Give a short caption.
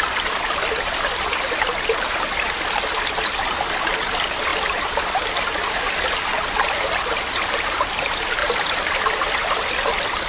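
Shallow stream of clear water running over a pebble bed: a steady, even trickling with fine flickering splashes.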